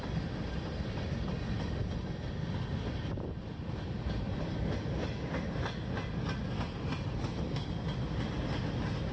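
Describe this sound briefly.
Freight train of tank cars and centerbeam flatcars rolling past close by: a steady, loud rumble of steel wheels on rail with a rapid clickety-clack of wheels over the rail joints.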